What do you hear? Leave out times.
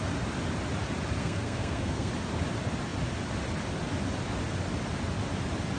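Steady rushing noise of water flowing through a small hydro turbine that drives an alternator.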